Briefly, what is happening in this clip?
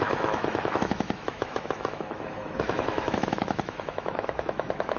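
Automatic gunfire, with rapid shots coming in several long bursts, as from the tracer fire streaking across the night sky.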